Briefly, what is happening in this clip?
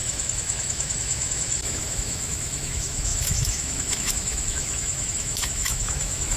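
Insects chirring steadily at a high pitch.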